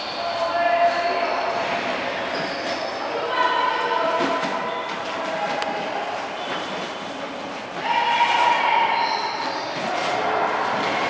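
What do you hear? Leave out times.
Indistinct voices in a room, some of them high-pitched, with a few sharp knocks and thuds from the drill on the floor mats.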